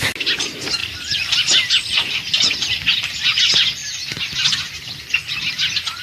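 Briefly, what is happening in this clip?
Hereford cattle eating hay at a feeder: a steady run of small crunching and rustling sounds, with small birds chirping.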